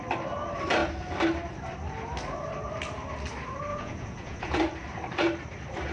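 Scattered light clicks and knocks, about seven, from small toy cooking things being handled and set down during play, with a faint bird calling in the background.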